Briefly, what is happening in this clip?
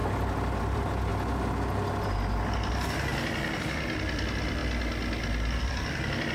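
Engine of a heavy machine running steadily.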